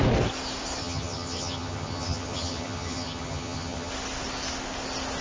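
A loud rushing din from a wildebeest herd crossing a river cuts off about half a second in. It gives way to faint savanna ambience: a steady high insect trill with scattered short chirps.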